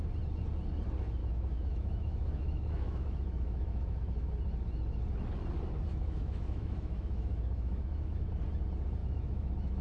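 Fishing boat's engine running with a steady low drone, with wind on the microphone.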